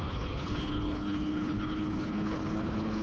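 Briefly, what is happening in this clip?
Beta RR two-stroke enduro motorcycle engine revving under hard acceleration. The pitch climbs and drops back with each gear change.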